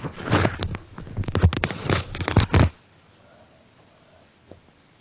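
Close-up crackling and scraping of objects being handled, full of sharp clicks, stopping abruptly about three seconds in.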